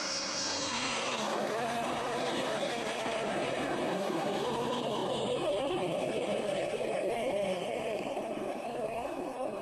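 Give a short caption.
Twin model gas-turbine jet engines on a go-kart running at power: a high whine over rushing jet noise.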